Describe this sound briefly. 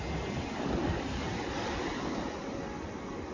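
Surf washing up on a sandy beach, loud and close, rising and falling with the waves.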